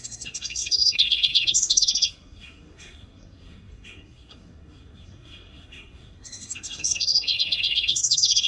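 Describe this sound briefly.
House wren singing.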